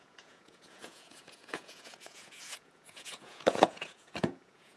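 Magic: The Gathering trading cards being slid and flipped through by hand: soft card-on-card rustling, with a few sharper clicks a little past the middle.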